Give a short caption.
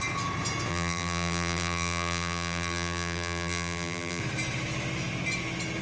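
Metra MP36PH-3S diesel locomotive's EMD 645 V16 engine running loudly at close range, a steady deep drone.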